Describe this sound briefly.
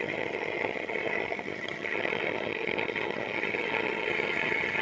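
Slices of rolled lamb-rib kebab sizzling steadily on a hot cooking stone.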